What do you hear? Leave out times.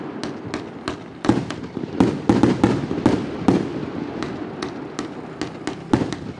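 A 49-shot gold palm firework cake firing.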